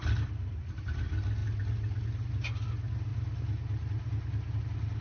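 Ford 292 V8 in a 1963 F-250 firing up on its freshly rebuilt Motorcraft 2100 two-barrel carburetor, heard from inside the cab: it catches right away and runs steadily. A single short click comes about two and a half seconds in.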